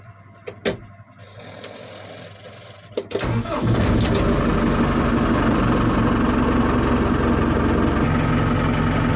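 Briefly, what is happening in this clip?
Clicks of the ignition key.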